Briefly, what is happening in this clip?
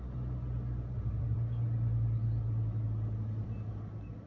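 A motor vehicle passing by.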